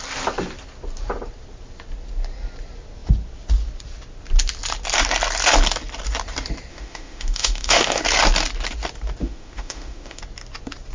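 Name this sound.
card pack wrapper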